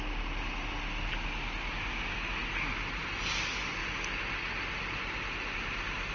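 Diesel coach engines running as a bus pulls away, a steady rumble, with a short hiss of compressed air about halfway through, like an air-brake release.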